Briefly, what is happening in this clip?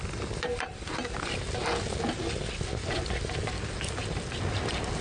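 Wood fire crackling and food deep-frying in a pan of oil over the fire: a steady sizzle dense with sharp pops and crackles.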